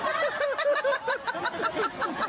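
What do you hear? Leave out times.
Several people laughing hard together, in quick rhythmic ha-ha bursts.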